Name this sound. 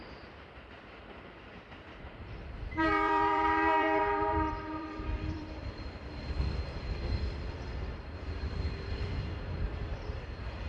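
train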